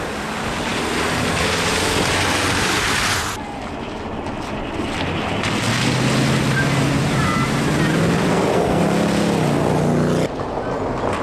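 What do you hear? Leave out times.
Vehicles driving one after another through a flooded road ford: water splashing and spraying off the tyres over engine noise.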